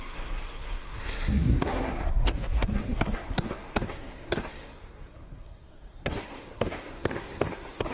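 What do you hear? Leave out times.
Consumer firework batteries firing, a salute battery with a smoke battery.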